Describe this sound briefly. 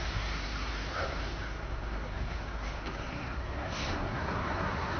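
Dump truck's engine running steadily as its raised bed tips out a load of soil.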